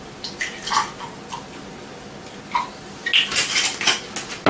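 Vodka poured from a glass bottle into a glass, glugging a few times. Later come glass clinks and handling, with one sharp knock near the end, the loudest sound.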